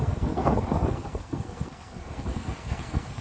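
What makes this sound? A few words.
wind noise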